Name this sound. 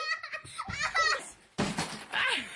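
laughter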